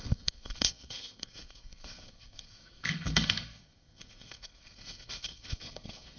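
Realme Buds Wireless earpieces handled close to the microphone: several sharp clicks as the magnetic earbuds are snapped together and pulled apart, with scratchy rubbing of fingers on the rubber and metal housings. A denser cluster of clicks and rustle comes a little past three seconds in.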